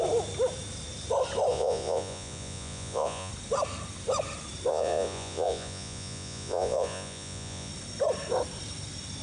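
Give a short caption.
A dog barking repeatedly, in short single barks and quick runs of two or three, spaced unevenly and not very loud.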